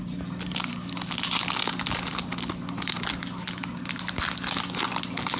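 Plastic wrapper of a 2018 Panini Prestige football card pack being torn open and crinkled by hand. A dense, crackling rustle starts about half a second in and goes on as the wrapper is pulled apart.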